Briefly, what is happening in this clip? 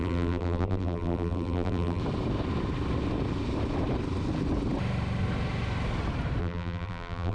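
Motorcycle engine running while riding, its note shifting up and down with speed, mixed with wind rushing over the microphone.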